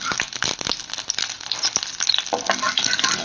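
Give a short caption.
Fenugreek seeds sizzling in a little hot oil in a clay pot, with many small crackles, while a wooden spoon stirs them and scrapes the pot.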